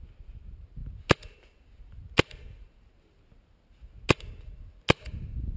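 Four single paintball marker shots, sharp cracks at uneven intervals, the last two closer together, while a low rumble swells near the end.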